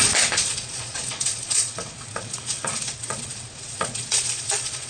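Scattered light clicks and ticks, with one sharper click about half a second in, over a steady low hum: the front suspension of a Ford F100 settling as a floor jack lowers it.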